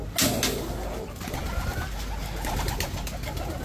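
Pigeons cooing in a low, continuous murmur, with a single sharp knock about half a second in.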